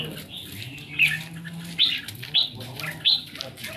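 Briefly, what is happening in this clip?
Several caged songbirds chirping and singing in quick, repeated phrases, some calls overlapping.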